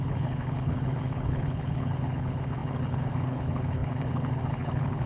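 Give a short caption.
Tarot 680 Pro hexacopter's electric motors and propellers running steadily: an even, unchanging hum in flight.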